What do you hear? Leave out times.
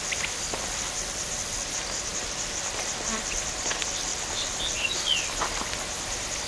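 A steady chorus of crickets chirping, high-pitched with a fast, even pulse.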